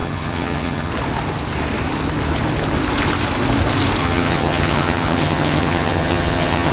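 Steady rain falling on wet stone paving, with a box truck's engine idling underneath as a low hum that grows a little louder toward the end.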